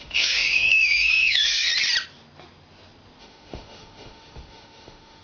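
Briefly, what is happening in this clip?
A baby girl's high-pitched squeals.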